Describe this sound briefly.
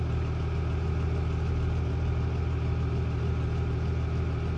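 2000 hp Cummins inline-six diesel drag truck idling steadily.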